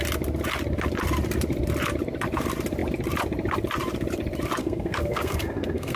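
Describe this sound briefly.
Small boat engine running steadily, with frequent sharp clicks and knocks over it.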